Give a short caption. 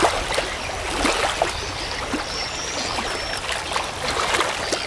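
River water lapping and splashing in irregular strokes.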